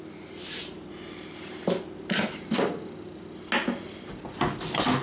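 A short hiss of salt pouring from a canister, then a run of sharp clicks and knocks as a measuring spoon, the salt canister and a small glass spice jar are handled and set down on a wooden tabletop.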